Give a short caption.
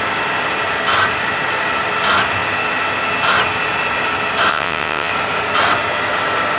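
Colchester Mascot lathe turning a crankshaft at 48 rpm under power feed, with a steady gear whine.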